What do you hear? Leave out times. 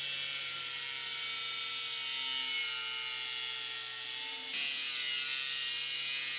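Corded DeWalt angle grinder with a thin cut-off disc cutting through steel held in a vise, its whine shifting in pitch as the load on the disc changes.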